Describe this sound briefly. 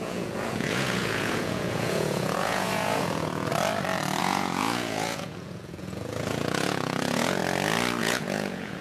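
Racing ATV engines revving hard as quads climb past on a dirt trail, one after another. The engine pitch rises and falls with each pass, and the sound drops off briefly several times between riders.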